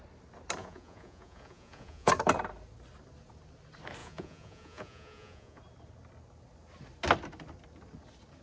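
Sheet of code 4 lead being handled on a wooden bench: scattered knocks and rattles, the loudest a quick cluster about two and a half seconds in and another single one near the end.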